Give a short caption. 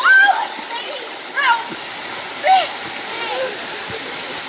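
Shallow river water running steadily over rocks, with splashing from swimmers moving through it. Short high shouts of children's voices come and go over it.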